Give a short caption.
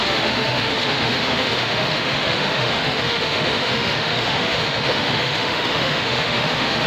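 Many power looms running together in a weaving shed: a loud, steady, even din with no distinct beats standing out.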